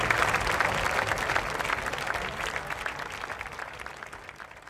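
Theatre audience applauding, the clapping fading out steadily.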